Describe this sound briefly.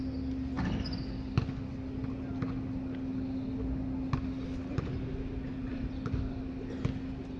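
Basketball bouncing on an outdoor concrete court.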